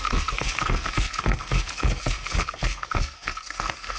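Running footsteps over dry grass and dirt, a heavy thud at each stride, about two to three a second, with worn gear jolting and rattling against a body-worn camera. The strides ease near the end.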